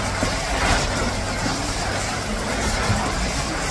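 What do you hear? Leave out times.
Water spraying from a garden hose spray gun over young potted trees, a steady hiss.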